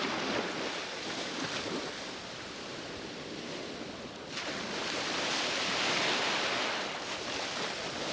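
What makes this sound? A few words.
ocean waves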